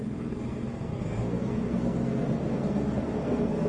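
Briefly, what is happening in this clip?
Chevrolet Camaro V8 running at idle through its quad exhaust tips, a steady low rumble echoing off the concrete of a parking garage.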